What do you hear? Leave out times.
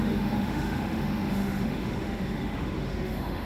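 Electric locomotive and passenger coaches rolling past along the platform: a steady rumble of steel wheels on rail.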